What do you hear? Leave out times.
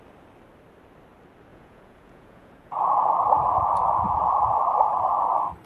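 Audio rendering of the first LIGO gravitational-wave detection, the black-hole merger "birth cry", played over a video-call link.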